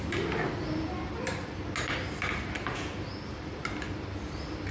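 A steel spoon stirring thick mango chutney in a glass bowl, knocking and scraping against the glass in irregular clinks, most of them bunched in the middle.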